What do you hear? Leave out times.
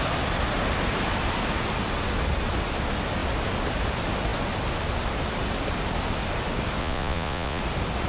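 Ryuzu Falls, a cascade running full with early-summer water, rushing in a steady, unbroken roar of falling water.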